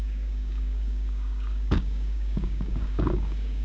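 Steady low electrical hum on the old concert recording, broken by one sharp knock about two seconds in and a few softer knocks and shuffles a second later, as of a pianist settling at the piano bench before playing.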